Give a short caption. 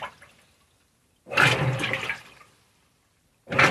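Maytag Centennial top-load washer.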